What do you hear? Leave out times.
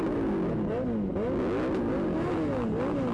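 Kawasaki ZX-10R's inline-four engine through a loud aftermarket exhaust, revved up and down over and over.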